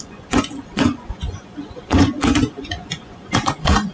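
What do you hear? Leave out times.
Computer keyboard typing: single keystrokes and short runs of two or three keys, irregular and separated by pauses.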